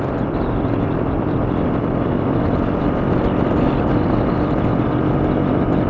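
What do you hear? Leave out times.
2007 Triumph America's 865cc parallel-twin engine running at a steady cruise, mixed with wind and road noise picked up by a helmet-mounted microphone.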